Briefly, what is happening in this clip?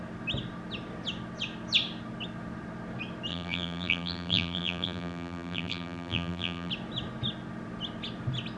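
Newly hatched chicks peeping.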